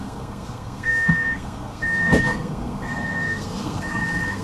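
Tram door warning beeper sounding four steady high beeps, about one a second, each about half a second long, over the tram's low rumble.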